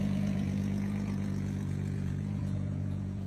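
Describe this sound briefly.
Drift car's engine idling steadily, a low, even running sound.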